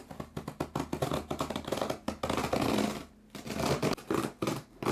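Packing tape on a cardboard box being slit along the seam with a knife: a rapid crackling, rasping run of tape and cardboard noise, broken by a short pause about three and a half seconds in before more rasping.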